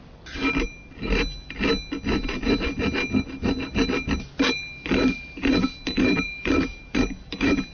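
Hand file rasping back and forth over the teeth of the grader's steel chain-drive sprocket, about two strokes a second, starting about half a second in, with the sprocket ringing faintly under the strokes. The filing takes off burrs and rough edges so the chain can sit down properly on the sprocket.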